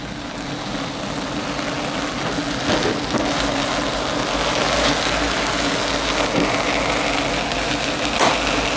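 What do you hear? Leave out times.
N-gauge model train running along the layout track, heard from the camera car riding on it: a steady rolling hiss and rumble that grows louder, with sharp clicks as the wheels cross rail joints and turnouts.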